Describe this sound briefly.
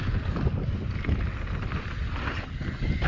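Wind buffeting the microphone over mountain bike tyres rolling fast on a dirt trail, with frequent short knocks and rattles from the bike over rough ground.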